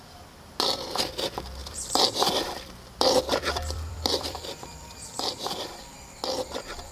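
Spoon stirring sugar-coated winter melon candy cubes in a metal pan, in several short scraping, gritty strokes as the sugar crusts onto the pieces.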